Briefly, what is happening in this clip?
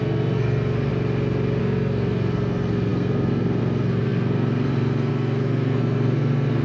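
2022 Triumph Street Twin's 900 cc parallel-twin engine running under way, its note holding steady and slowly climbing.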